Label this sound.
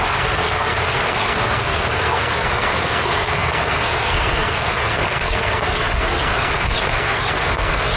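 chicken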